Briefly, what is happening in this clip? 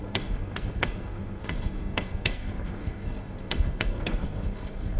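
Chalk writing on a chalkboard: an irregular run of sharp taps and short scratches as the letters are formed, over a low steady hum.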